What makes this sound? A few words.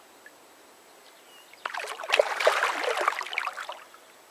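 fish splash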